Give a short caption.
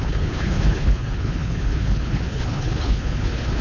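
Steady rain with the rumble of traffic on a wet city street: an even hiss over a deep, constant rumble.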